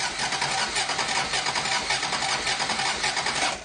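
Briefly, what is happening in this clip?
Starter motor cranking a Toyota 1G-GTE twin-turbo straight-six over without it firing, since no fuel system is fitted, during a spark check with a spark plug out. It cranks steadily.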